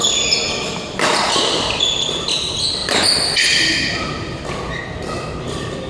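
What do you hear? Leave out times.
Badminton rally.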